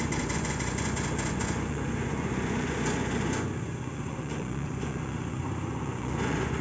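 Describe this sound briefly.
Diesel engine of an Escorts pick-and-carry hydraulic crane running while the crane handles a load on its hook.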